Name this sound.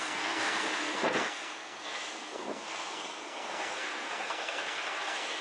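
freight train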